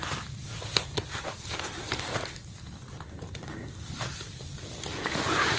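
A hand rustling through dead twigs and forest-floor litter, with scattered light clicks and snaps. Near the end a louder stretch of rustling comes as the mushroom is pulled up out of the soil.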